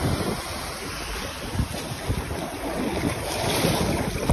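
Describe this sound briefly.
Shallow surf washing over the sand, with wind buffeting the microphone in gusts.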